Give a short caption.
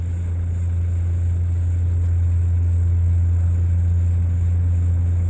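A steady low engine drone, slowly growing louder.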